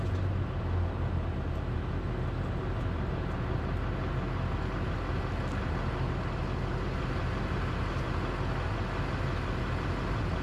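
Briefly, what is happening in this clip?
Duramax V8 turbo-diesel of a 2007 Silverado 3500 pickup idling steadily with a deep, even rumble.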